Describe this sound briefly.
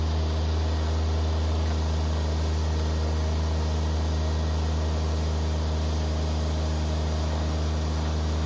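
Baumalight TRL620D mini skid steer's engine running steadily with a strong low hum while it drives a hydraulic auger boring a post hole into the ground.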